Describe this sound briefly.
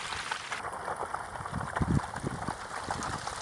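A packed crowd of hybrid magur catfish splashing and churning at the water surface as they feed, a steady watery crackle of many small splashes.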